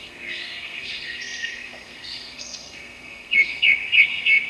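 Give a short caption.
A chorus of small birds chirping and singing, with many short rising-and-falling notes overlapping.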